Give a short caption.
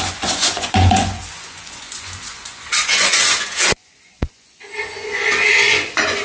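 Metal kitchen utensils scraping and clattering against a non-stick tawa and steel dishes while a rice-flour roti cooks.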